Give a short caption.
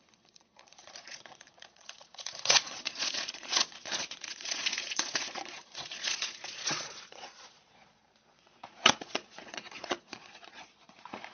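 A cardboard trading-card blaster box being opened by hand.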